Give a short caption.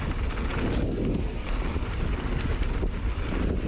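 Wind rushing over the microphone of a camera mounted on a mountain bike descending a dirt singletrack, with the tyres rolling on the dirt and frequent small knocks and rattles from the bike over the bumps.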